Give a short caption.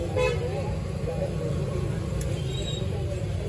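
Street-side background din of indistinct voices and traffic.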